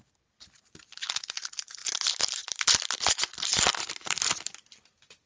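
Foil wrapper of an Upper Deck hockey card pack being torn open and crinkled by hand, a dense crackling rustle from about a second in until about four and a half seconds in, then a few small clicks.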